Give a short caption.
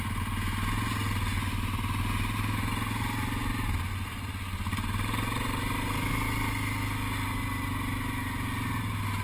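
An ATV's single engine runs throughout.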